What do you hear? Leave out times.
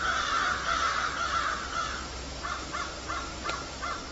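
Crows calling in woodland.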